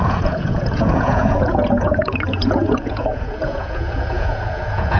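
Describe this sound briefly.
Sea water sloshing and gurgling, a dense rushing sound with occasional clicks, in several pieces cut together.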